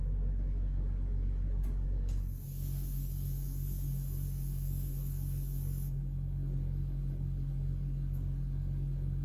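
Sandblasting cabinet: the blast gun hisses in two short spurts about one and a half seconds in, then blasts steadily for a few seconds before cutting off. Under it a machine drones loud and low, with a slight pulse about twice a second.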